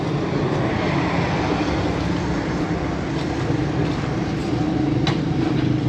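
A steady low mechanical hum, like an engine running, with a few faint clicks.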